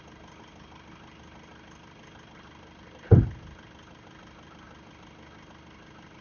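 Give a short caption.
Nissan D40 Navara's 2.5-litre four-cylinder turbo-diesel idling steadily.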